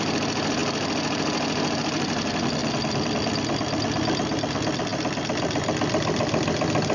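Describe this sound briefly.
Live-steam scale model logging donkey's twin steam engines running steadily under load, with rapid, even exhaust beats, as a spool drum winds in the wire cable hauling a log.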